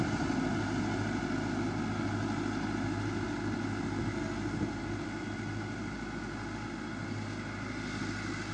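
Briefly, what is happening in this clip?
Massey Ferguson 385's four-cylinder diesel engine running steadily under load while the tractor pulls a tine cultivator through the soil. The sound grows fainter as the tractor moves away and louder again as it comes back close.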